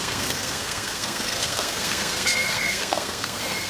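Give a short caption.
Street traffic passing over a wet, potholed road: a steady mix of car, pickup-truck and motorcycle engines and tyre noise. A few short, high beeps sound now and then.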